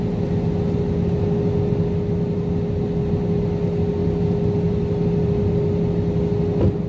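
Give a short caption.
Jet airliner cabin noise heard from a window seat over the wing during descent: a steady rush of engines and airflow with a constant low hum.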